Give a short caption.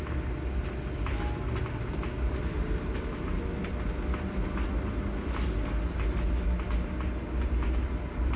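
Cabin ride noise of a Scania/Higer Fencer F1 battery-electric bus under way: a steady low rumble of tyres and road, with scattered small rattles and clicks from the interior.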